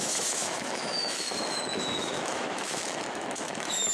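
Many fireworks going off at once, their bangs and crackles merging into a steady wash of noise. A whistling firework sounds about a second in, sliding slightly down in pitch, and a louder whistle starts near the end.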